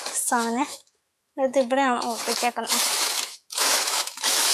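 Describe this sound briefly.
Plastic food wrappers and bags crinkling as hands rummage through a bin of rubbish, in several bursts.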